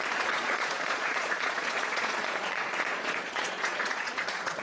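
Audience applauding: dense, steady clapping from many people that tapers off slightly toward the end.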